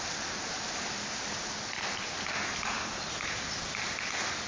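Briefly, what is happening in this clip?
High-pressure water jet from a fire hydrant hose, a steady hiss of spray with water falling through tree leaves like heavy rain, dotted with scattered sharp spatters.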